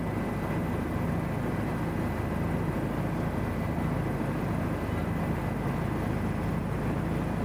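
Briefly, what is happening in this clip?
Helicopter in flight: a steady loud drone with a constant thin high whine over it.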